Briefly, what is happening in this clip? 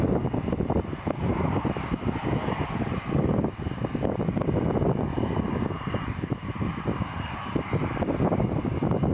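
Boeing 787-8 Dreamliner's Rolls-Royce Trent 1000 engines at takeoff power as the jet rolls away down the runway.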